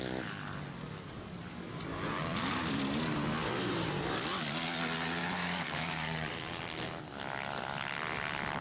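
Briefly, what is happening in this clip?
Motocross dirt bike engines racing around a track, their pitch rising and falling again and again as the riders open and close the throttle and shift through the gears.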